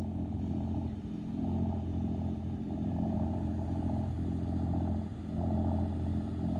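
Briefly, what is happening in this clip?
Engine of a mock pirate ship boat running steadily as it approaches: a low, even hum with a regular pulsing beat, growing slightly louder.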